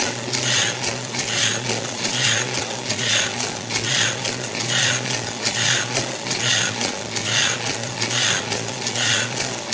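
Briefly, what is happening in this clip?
Atlas metal shaper cutting: the ram strokes back and forth in a regular, even rhythm over a steady motor hum as the tool takes a 20-thousandths roughing cut, running smoothly and sounding pretty good.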